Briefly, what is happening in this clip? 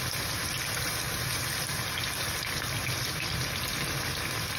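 Pakoras deep-frying in hot oil: a steady sizzle with scattered crackling pops, as the fritters are turned over with metal tongs.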